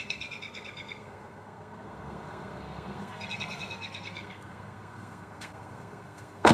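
A 2010 Ford Mustang coupe's door being shut with a single loud thud about six seconds in, followed by a couple of small clicks. Earlier, a bird sings two rapid trills.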